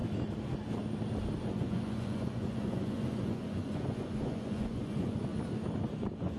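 Steady drone of a bus engine and road noise heard from inside the cabin while cruising on a highway, with a steady low hum running under it.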